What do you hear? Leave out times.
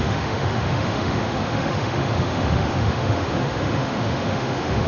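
Ocean surf breaking and washing onto a sandy beach and rocks.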